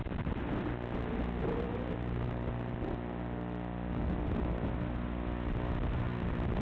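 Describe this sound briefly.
FPV quadcopter's brushless motors and propellers buzzing loudly as it flies, picked up by its own onboard microphone. Several steady motor tones overlap, swelling and dipping a little with the throttle.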